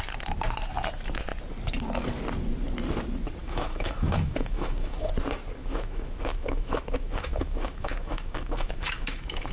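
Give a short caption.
Crunching bites and chewing of chocolate-coated frozen grapes, the hard chocolate shell cracking in many sharp crackles throughout.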